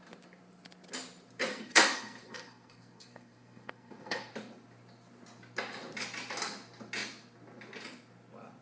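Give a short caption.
Things being handled: a series of sharp clicks and knocks with some rustling between them.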